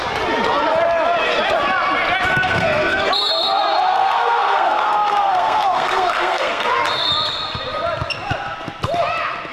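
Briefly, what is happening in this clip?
Basketball game in a gym: the ball dribbling on a hardwood court and sneakers squeaking, under a steady hubbub of voices from players and spectators.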